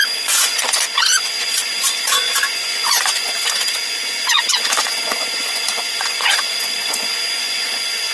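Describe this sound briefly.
Young chicks peeping: a steady run of short, high chirps. A few brief scraping bursts stand out among them.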